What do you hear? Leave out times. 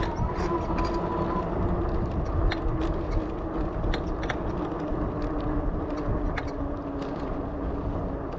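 Riding noise from a bicycle on a bumpy paved path: steady wind rumble on the microphone and tyre noise. Short rattles and knocks come from bumps in the path, over a faint whine that rises and falls in pitch.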